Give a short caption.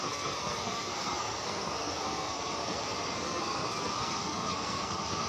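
WAP-7 electric locomotive's horn sounding repeatedly as the train comes through at speed.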